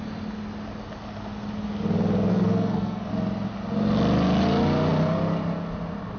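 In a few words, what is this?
car engine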